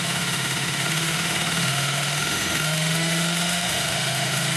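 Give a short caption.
Working 2-inch scale Burrell traction engine model running on steam, its hand lever being worked.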